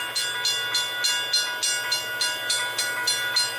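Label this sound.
train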